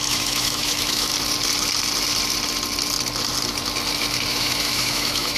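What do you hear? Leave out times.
Dry chicken feed poured steadily from a plastic tub through a wide-mouth funnel into a PVC pipe feeder: a continuous, even hiss of grains sliding and trickling that starts abruptly as the pour begins.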